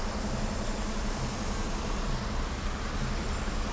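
Steady city street traffic noise: a continuous low rumble of road vehicles.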